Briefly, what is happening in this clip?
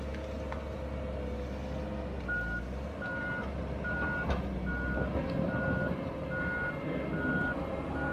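Komatsu D31EX crawler dozer's diesel engine running as it works.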